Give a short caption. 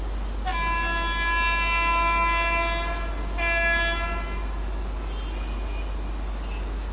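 WAP7 electric locomotive's horn.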